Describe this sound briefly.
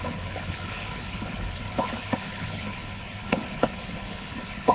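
Cut potatoes and vegetables frying in hot oil and masala in a metal kadai.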